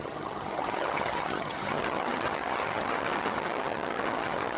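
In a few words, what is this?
ocean waves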